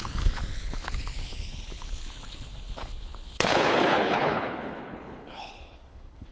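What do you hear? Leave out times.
Funke Super Böller 2 firecracker.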